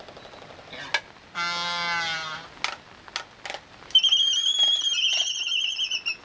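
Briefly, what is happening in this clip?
Laysan albatross pair in courtship dance: sharp bill clacks scattered throughout.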